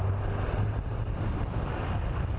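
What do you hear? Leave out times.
Motorcycle engine running at speed, with wind buffeting the microphone. The engine note holds steady and shifts in pitch a few times with throttle and gear changes.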